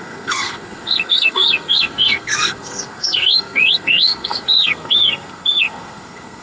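Common linnet singing: a run of clear whistled notes, each sliding up or down, about three a second. Its keeper says the bird is still finishing clarifying its notes. A short, louder, lower sound comes near the end.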